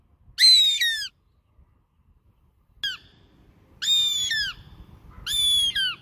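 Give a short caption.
Goshawk calling.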